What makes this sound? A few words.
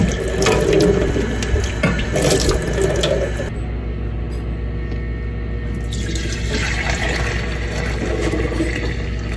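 milk pouring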